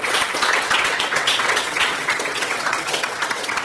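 Small audience applauding, many hands clapping together at a steady, loud level.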